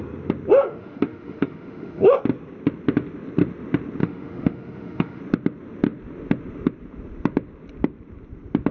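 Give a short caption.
Fireworks display.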